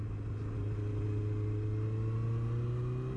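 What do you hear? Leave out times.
Honda CBR954RR Fireblade's inline-four engine running steadily as the sportbike is ridden.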